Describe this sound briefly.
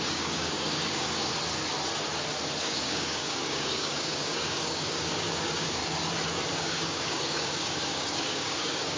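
Plaster spraying machine running steadily, pumping gypsum plaster through its hose, with a loud hiss of compressed air at the spray gun as the plaster is sprayed onto the wall.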